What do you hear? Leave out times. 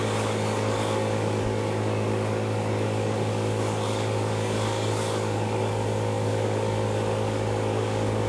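Motor scooter engine running while riding.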